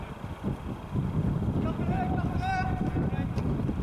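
Wind buffeting the microphone in a steady low rumble, with a drawn-out shout from across the pitch about two seconds in.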